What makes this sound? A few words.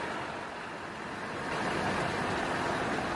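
truck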